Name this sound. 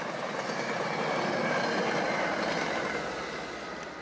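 train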